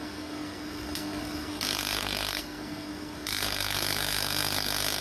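Continuous-wave vacuum-tube Tesla coil arc drawn from the topload to a grounded rod, hissing in two bursts: a short one about two seconds in, then a longer one from about three and a half seconds. A steady hum runs underneath.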